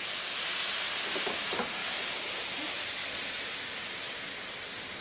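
Hamburger steaks in a hot frying pan bursting into a loud sizzle as the pan flares up in flames. The hiss starts suddenly and fades slowly.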